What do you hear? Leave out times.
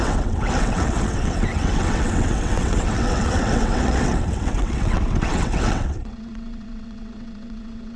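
Kyosho Inferno MP9e electric 1/8-scale RC buggy driving fast over dirt and leaves, heard through a camera stuck to its chassis: a loud, dense rumble of tyres, suspension and chassis jolts with motor noise.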